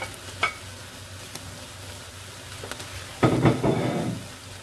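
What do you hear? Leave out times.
Sliced vegetables and meat sizzling as they fry in a stainless steel pot, while a wooden spoon stirs them and knocks against the pot in frequent sharp clicks.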